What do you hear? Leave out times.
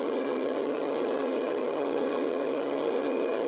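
Engine sound of a large RC hydraulic excavator, a model of the Liebherr R 970 SME, playing steadily from its built-in sound module while the grapple is worked.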